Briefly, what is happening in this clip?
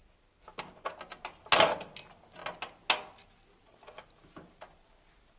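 Small irregular clicks and scrapes of electrical spade connectors being prised off a cooker hotplate selector switch with a small screwdriver and pushed onto the terminals of a new switch.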